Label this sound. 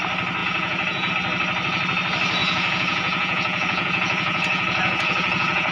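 motor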